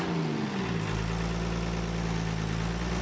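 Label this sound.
diesel engine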